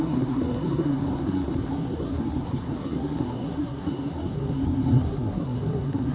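Cabin noise of a moving car: a steady low rumble of engine and tyres on the road, with a faint steady hum and a brief thump about five seconds in.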